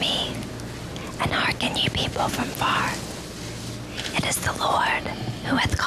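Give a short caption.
Whispered speech in several short phrases with brief pauses between them.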